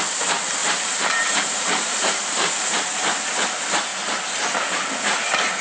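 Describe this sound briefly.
Steam tank locomotive pulling away and accelerating past with its train.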